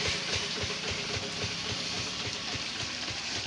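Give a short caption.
A pressure washer's high-pressure water jet hitting a tractor's bodywork: a loud, steady hiss.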